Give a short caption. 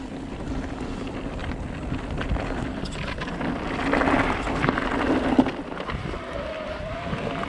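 Trail-riding noise from a Yeti 160e electric mountain bike on a dirt forest singletrack: tyres rolling over dirt and wind on the microphone, over a faint steady hum.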